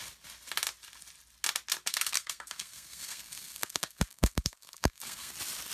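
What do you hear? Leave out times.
Bubble wrap being squeezed and crumpled in the hands right against the microphone, a dense irregular crackling and crinkling.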